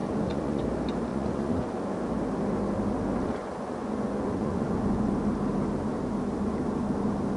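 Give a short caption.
In-cabin sound of a BMW 520d F10 on the move: a steady low rumble of road noise and its four-cylinder turbodiesel.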